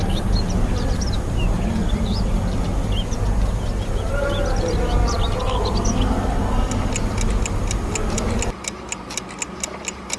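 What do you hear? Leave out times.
Outdoor ambience: a steady low rumble with scattered bird chirps.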